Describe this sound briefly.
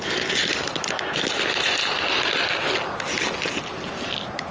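A paper seed packet rustling and crinkling as it is pulled open and a hand rummages through the barley seed inside.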